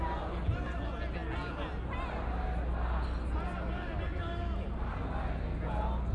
中正區梅花里, Taipei City - occupied
Student activism, Walking through the site in protest, People and students occupied the Executive Yuan
Taipei City, Taiwan, 23 March 2014, 10:01